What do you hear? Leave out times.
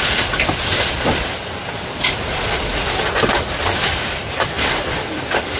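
Rustling of packaging as goods are handled and lifted out of a cardboard box.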